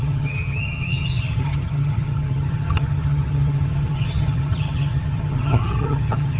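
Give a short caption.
Chickens clucking as they feed.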